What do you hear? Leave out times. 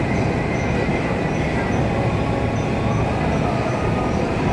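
Oil-mill machinery running steadily while a hydraulic sesame-oil press works.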